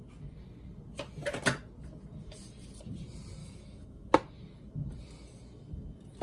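A few light knocks and clunks of kitchen things handled and set down on a wooden board and counter: a quick cluster of three, a louder single knock, then one more near the end.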